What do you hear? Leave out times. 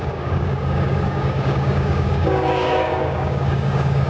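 Diesel locomotive horns blowing a chord, repeated in several spells of short and long blasts, over the low rumble of moving trains.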